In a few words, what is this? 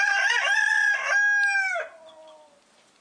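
chicken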